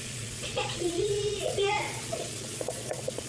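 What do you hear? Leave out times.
A faint steady hiss of batter steaming in a small electric waffle maker.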